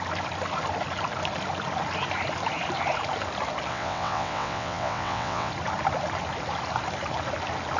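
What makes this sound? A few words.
stream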